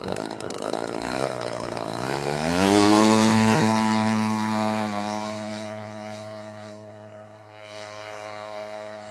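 Radio-control model airplane's propeller engine revving up to full throttle about two and a half seconds in, then holding a steady note that fades as the plane flies away.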